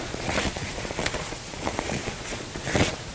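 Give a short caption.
Fabric rustling and rubbing as a sewn fabric piece is handled and turned right side out, in soft, irregular brushes.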